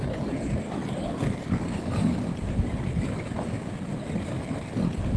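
Quad roller skate wheels rolling over rough asphalt: a steady low rumble with gritty texture and small irregular knocks.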